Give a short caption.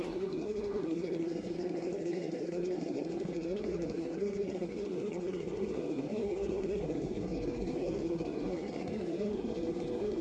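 Electric motor and gearbox of a Traxxas TRX-4 Defender radio-controlled scale crawler whining steadily as it climbs the wooden ramps, the pitch shifting a few times with the throttle.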